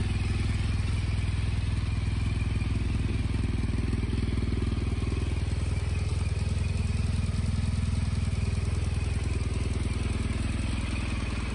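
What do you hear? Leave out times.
BMW GS Adventure's boxer-twin engine idling steadily in neutral.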